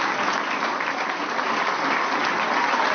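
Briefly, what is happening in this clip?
A roomful of people applauding steadily at the close of a toast.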